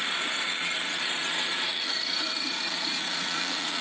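Corn snack extrusion line machinery running: a steady mechanical din with a low hum and a faint high whine.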